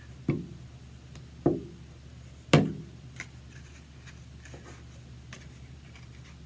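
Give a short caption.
A few light taps and soft rustles of construction paper being set down and pressed on a tabletop.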